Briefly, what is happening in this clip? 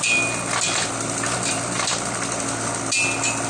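Kubota K008-3 mini excavator's small three-cylinder diesel running steadily under hydraulic load while the bucket digs out bushes.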